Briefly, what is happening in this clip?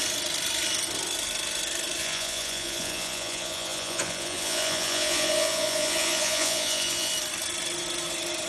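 Electric meat band saw running with a steady hum while its blade cuts through frozen meat.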